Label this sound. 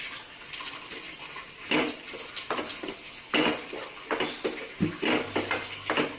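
spatula stirring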